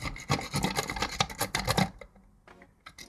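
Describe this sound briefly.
A steel lock-pick rake scrubbed rapidly in and out of the keyway of a brass euro cylinder, with a fast run of scraping and clicking against the pins.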